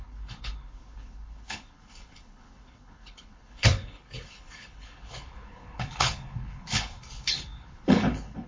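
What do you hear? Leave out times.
A long-handled narrow spade digging out a fence post hole: irregular knocks and scrapes of the metal blade against soil and stones.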